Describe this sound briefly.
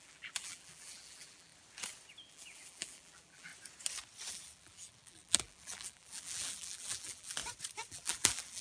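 A knife cutting through fern stems as undergrowth is cleared by hand: scattered sharp snaps.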